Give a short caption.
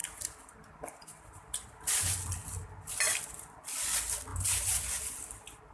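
Crisp green leaf lettuce rustling and crackling in several short bursts as leaves are torn off the head and handled.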